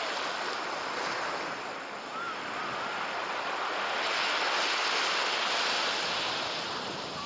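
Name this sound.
ocean waves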